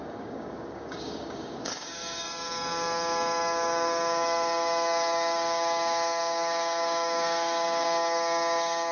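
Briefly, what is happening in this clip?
AC TIG arc from an HTP 221 dual-voltage TIG welder buzzing steadily on 3003 aluminum plate.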